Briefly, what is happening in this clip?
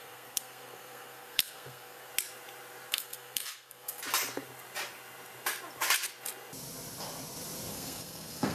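Small steel fuel-injector parts clicking and clinking against a metal parts tray as they are sorted by hand: a string of sharp, separate taps. Later come stretches of steadier rushing hiss from the cleaning work.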